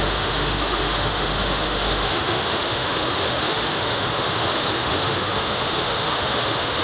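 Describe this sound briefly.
Monsoon waterfall pouring over rocks into a pool: a steady, loud rush of falling water.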